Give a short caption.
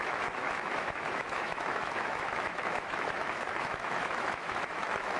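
A large audience applauding steadily for the whole stretch, with some voices calling out over the clapping.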